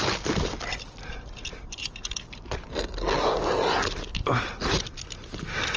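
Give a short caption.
Roll of self-adhered ice-and-water membrane being unrolled, cut and handled on a roof: irregular crinkling, scraping and clattering, loud and uneven throughout.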